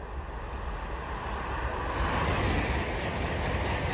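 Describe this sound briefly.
KTX high-speed train coming out of a tunnel and passing close by at speed.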